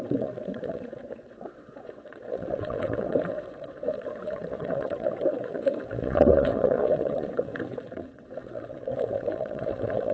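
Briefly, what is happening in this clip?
Scuba diver breathing through a regulator, heard underwater.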